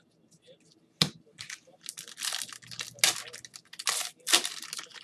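A 2019-20 Panini Contenders Draft trading-card pack wrapper being torn open and crinkled by gloved hands. There is a sharp crack about a second in, then a run of crackling tears and crinkles.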